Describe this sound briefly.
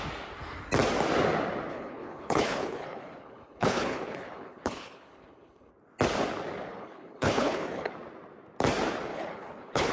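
Consumer firework cake firing shot after shot.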